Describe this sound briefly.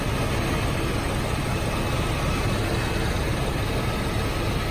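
Helicopter engine and rotors heard from inside the cabin in flight: a steady, loud, unbroken noise, heaviest in the low end.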